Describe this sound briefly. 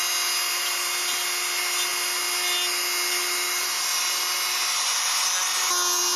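Handheld corded rotary tool (Dremel-type) running at high speed with a steady whine, its bit grinding a small steel knife blade.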